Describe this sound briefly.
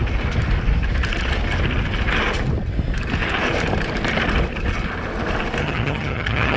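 Mountain bike ridden fast down a dirt trail: tyres rumbling over dirt and the bike rattling, with wind buffeting the microphone. The noise drops away briefly several times.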